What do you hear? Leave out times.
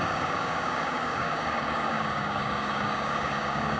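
Kubota M6040SU tractor's diesel engine running steadily under load while it pulls a rotary tiller through flooded paddy mud.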